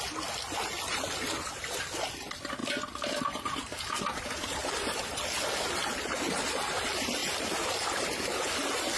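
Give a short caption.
Water trickling and splashing.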